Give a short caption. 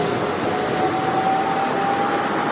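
Heavy rain pouring down on a station platform.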